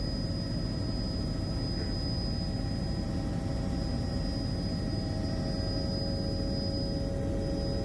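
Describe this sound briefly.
Helicopter in cruise, heard from inside the cabin: a loud, steady rumble of engine and rotor noise with a constant high turbine whine over it.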